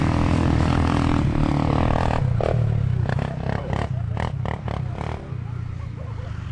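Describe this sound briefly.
Off-road vehicle engine revving hard.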